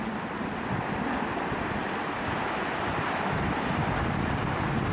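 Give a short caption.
Ocean waves breaking with wind buffeting the microphone: a steady rushing noise with gusty low rumbles.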